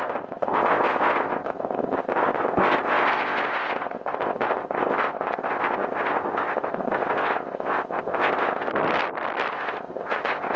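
Wind buffeting the microphone in gusts, a rushing noise that rises and falls every second or so.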